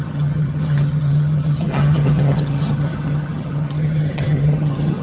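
A few sharp clicks of metal parts being handled as a new cable and clevis are fitted to a mower's grass flap linkage, the loudest about one and a half seconds in and two more near the end, over a steady low hum.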